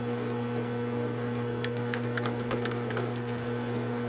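A steady low hum, with scattered light clicks of plastic toy dishes and utensils being handled.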